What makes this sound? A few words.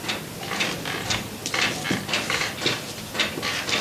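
cooking pot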